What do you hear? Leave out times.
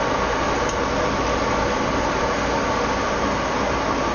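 Steady whir of fans and machinery around an SVG88 photoresist coater track in a fab cleanroom, with a few faint clicks.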